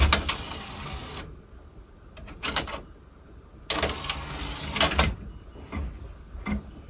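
DVD player's disc tray being loaded: the tray mechanism runs with a whir and clicks, a few clicks come near the middle as the disc is handled, and the mechanism runs again with clicks as the tray closes. Lighter ticks follow as the player starts reading the disc.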